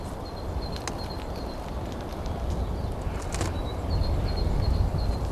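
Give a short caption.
Outdoor ambience: a steady low rumble.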